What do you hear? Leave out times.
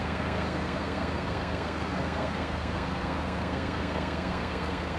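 An engine running steadily with a low, unchanging hum.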